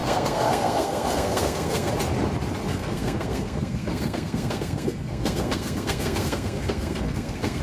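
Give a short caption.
Passenger train running along the track, heard at an open carriage window.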